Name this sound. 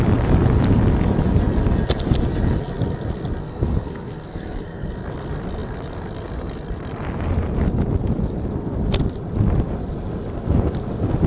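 wind noise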